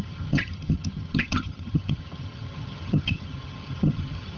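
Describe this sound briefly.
Water dripping.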